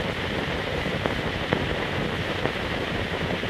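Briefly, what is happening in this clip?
Steady hiss of an old silent film's soundless transfer, with a few faint clicks and crackles.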